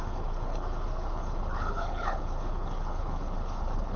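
A young child's high-pitched call, rising and then falling, about two seconds in, over a steady low rumble.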